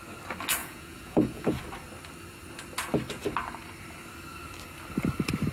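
Handling noise: scattered light clicks and knocks as a plastic wiring plug and its taped harness are moved about by hand. A brief dropout and a thump come near the end.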